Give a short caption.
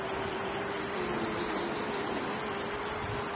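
A steady, very high-pitched shrill of crickets stridulating in a summer meadow. Faint wavering buzzes from passing bees and other flying insects come and go beneath it.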